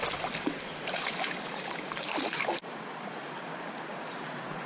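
Water splashing and sloshing at the surface of a shallow creek where a brook trout thrashes, with many quick small splashes for nearly three seconds. It then breaks off suddenly to the steady rush of the flowing stream.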